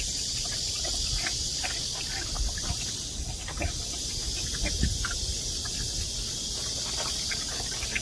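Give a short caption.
Mini pig crunching ice cubes and slurping in a tub of iced water, with many short sharp crunches and splashy knocks scattered throughout. A steady high hiss runs underneath.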